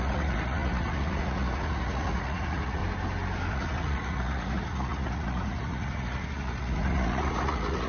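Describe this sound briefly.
Diesel engine of a bulldozer running steadily.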